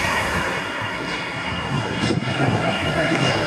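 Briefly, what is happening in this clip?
Wuppertal Schwebebahn suspension railway car passing overhead: the rumble of its wheels on the single overhead rail, with steady high squealing tones.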